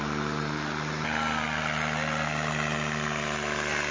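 A John Deere tractor's diesel engine running hard at steady high revs, its note shifting slightly about a second in. The black exhaust smoke and lifted front wheels show it under heavy throttle.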